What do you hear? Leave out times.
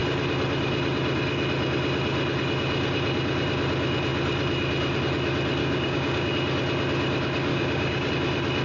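Ship's main diesel engine running steadily under test, a loud, dense engine-room drone with a fast even beat.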